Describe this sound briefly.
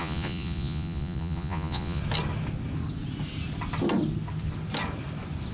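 Steady high chirring of crickets, with a few light clicks and knocks as a wrench works the tractor's brake-band adjuster.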